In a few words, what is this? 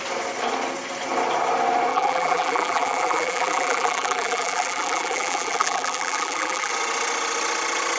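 wood lathe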